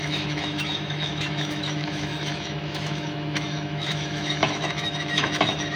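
Caramel sauce bubbling in a stainless steel pan while a spatula stirs and scrapes it, with faint scattered ticks. A steady low hum runs underneath.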